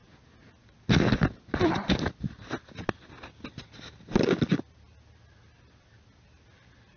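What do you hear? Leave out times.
Close rustling and knocking right at the microphone in irregular bursts.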